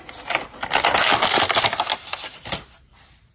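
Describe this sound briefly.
Hands opening a cardboard window toy box and its clear plastic insert.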